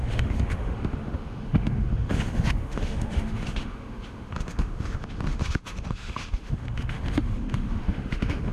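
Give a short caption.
Handling noise on a handheld camera: fingers rubbing and knocking on the body near the microphone, with many sharp clicks and scrapes over a heavy low rumble.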